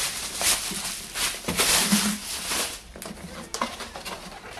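Foam packing wrap rustling and scraping as it is pulled off a plastic LED tail light housing, in a run of strokes for about three seconds, then fainter handling with a few light clicks.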